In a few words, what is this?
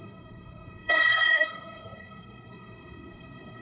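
train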